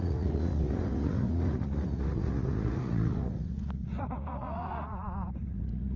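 ATV engine running hard under throttle in mud and wet grass, its pitch rising and falling with the revs. About three and a half seconds in come a few sharp knocks, then a higher wavering, warbling tone for a second or so over the steady engine.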